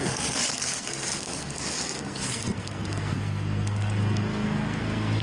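A steady low engine hum grows in from about halfway through and gets louder, over wind on the microphone and light rustling of dry leaves.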